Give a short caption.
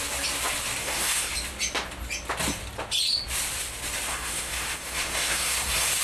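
Birds chirping in scattered short bursts.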